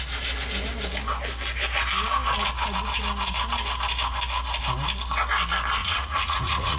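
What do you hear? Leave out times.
Manual toothbrush scrubbing teeth in rapid back-and-forth strokes, going on without a break.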